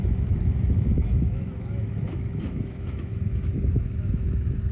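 Distant steady hum from the electric motor and propeller of a 2-metre RC biplane (Plettenberg Advance 30-10 brushless outrunner) in flight, under a heavy low rumble of wind on the microphone.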